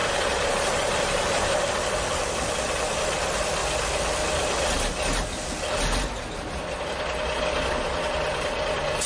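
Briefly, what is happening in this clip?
A vehicle engine running steadily, a loud unbroken noise with a constant hum.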